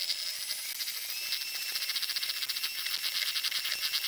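Electric hand mixer beating egg whites with sugar on medium-high speed toward a meringue. It is heard as a faint, high-pitched whine with a fast, even flutter, and the pitch rises slightly about a second in.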